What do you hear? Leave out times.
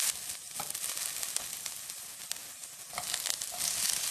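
Food frying and sizzling in hot oil in a nonstick pan, with a silicone spatula stirring and scraping, small clicks and pops through the sizzle.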